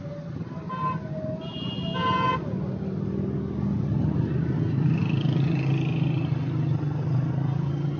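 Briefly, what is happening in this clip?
Motorbike engine running steadily while riding in street traffic.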